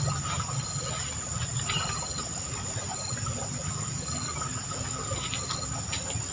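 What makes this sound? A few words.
insects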